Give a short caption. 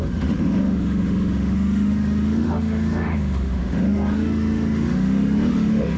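ATV engine running under way, its pitch rising and falling with the throttle.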